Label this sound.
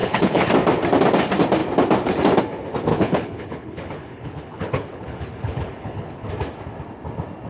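train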